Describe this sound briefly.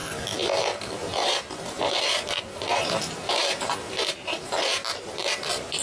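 Someone chewing roast chicken.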